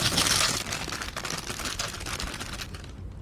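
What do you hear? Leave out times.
Thin plastic takeaway bags crinkling and rustling as they are handled and squeezed, emptying rice and curry onto a metal tray.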